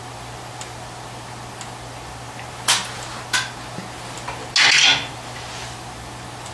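Handling noise at a drum kit: two light clicks, then a short rattling clatter of sticks or hardware about four and a half seconds in, over a low steady hum.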